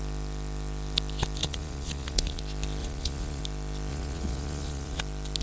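A steady low electrical hum, with scattered short, sharp clicks, as of a computer mouse being clicked while the software is operated.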